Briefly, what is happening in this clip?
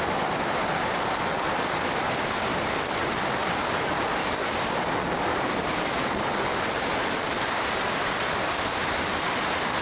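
Steady rush of wind over the microphone of an onboard camera on a small aircraft in flight.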